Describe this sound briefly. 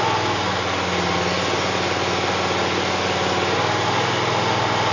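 Loncin engine of a homemade mini skid steer loader running steadily.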